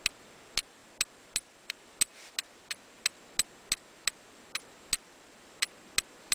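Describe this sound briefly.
Flint and steel: a steel striker struck repeatedly against a piece of flint to throw sparks.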